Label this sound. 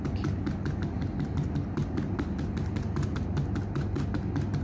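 paint dabbing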